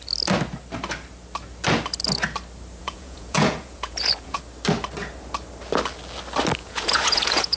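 A series of sharp knocks and clicks, roughly one a second and irregularly spaced, followed by a quick clatter of small clicks near the end.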